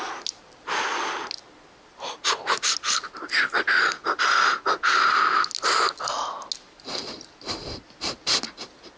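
A man making close-up mouth and breath sounds into a binaural ear microphone, mimicking a pot of doenjang stew on the boil: two short blown breaths, then a run of wet mouth clicks and pops over a hiss, tailing off into a few last clicks.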